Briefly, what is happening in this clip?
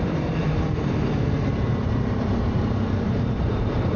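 ATV engine running steadily at road speed.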